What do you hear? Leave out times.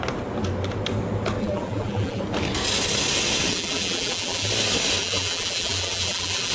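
Espresso machine steam wand hissing in two bursts.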